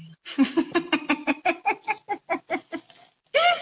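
A woman laughing: a run of quick, rhythmic "ha" pulses, about five a second, trailing off after about three seconds, then one short voiced sound near the end.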